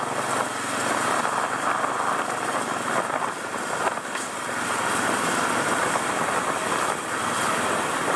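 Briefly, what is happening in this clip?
Small motorcycle engine running steadily while ridden down a street, its pitch shifting slowly with speed, over a rushing noise of wind and traffic.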